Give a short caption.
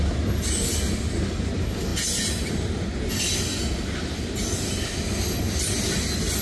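Cars of a mixed freight train rolling past: a steady rumble of steel wheels on the rails, with repeated clatter over the rail joints.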